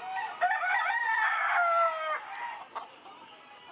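A rooster crowing: one long crow of about two seconds starting half a second in, falling in pitch at its end.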